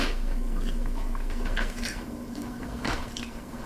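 Close-up eating sounds of steamed blue crab and shrimp: chewing and biting, with a few sharp clicks, the clearest about three seconds in.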